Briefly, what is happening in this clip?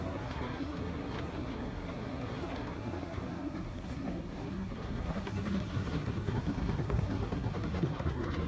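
Automatic car wash heard from inside the car.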